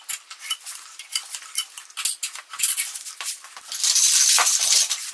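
Putty knife scraping wet wood-glue squeeze-out from the inside corners of a clamped hexagonal wooden tube: a string of small scrapes, clicks and taps, with a louder stretch of noise for about a second around four seconds in.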